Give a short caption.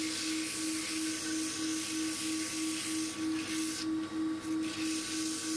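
Wood lathe spinning a turned stool leg, with a steady motor whine.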